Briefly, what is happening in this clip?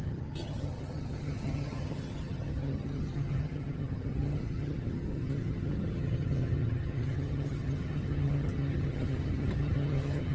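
Car driving along a road, heard from inside the moving car: a steady low rumble of engine and tyres.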